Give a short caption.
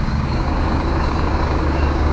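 Scania truck's diesel engine running steadily, heard from inside the cab, with a constant low drone.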